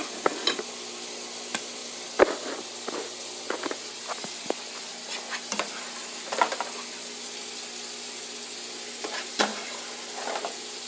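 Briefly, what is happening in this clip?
Fork clinking and scraping on a plate during eating.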